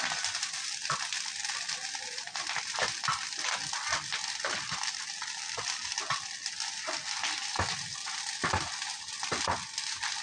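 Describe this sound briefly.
Brush pile of dry branches and leaves burning, a steady crackling hiss with many sharp pops.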